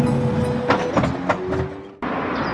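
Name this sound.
car engine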